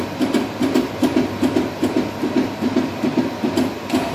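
Fujifilm Dri-Chem NX500 chemistry analyser's internal mechanism running while it tests a serum sample, a rhythmic mechanical whirring of about three pulses a second with light clicks.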